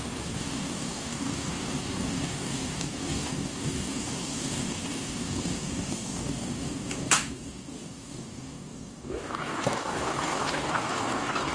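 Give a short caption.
Pot of green beans, potatoes and ham hock boiling, its bubbling louder at times as the glass lid is handled and lifted.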